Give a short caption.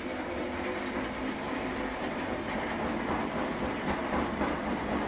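Electric honey extractor running, its motor spinning a load of honeycomb frames inside the drum with a steady mechanical noise.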